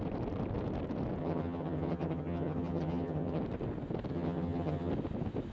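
Steady low rumble of wind buffeting the camera's microphone.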